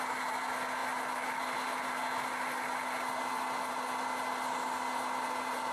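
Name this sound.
CNC mill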